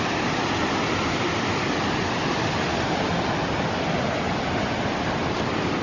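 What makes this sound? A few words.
waterfall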